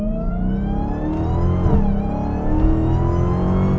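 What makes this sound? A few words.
car engine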